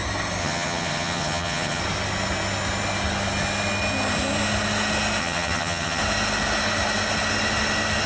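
Electric stand mixer with twin spiral dough hooks running steadily at its lowest speed, turning flour and salt in the bowl.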